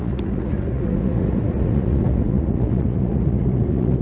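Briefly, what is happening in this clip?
Cabin noise of a Boeing 787-9 on landing: the steady rumble of its Rolls-Royce Trent 1000 engines and airflow.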